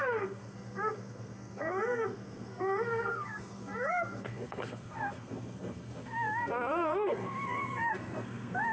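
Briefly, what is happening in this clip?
Newborn pit bull puppies crying.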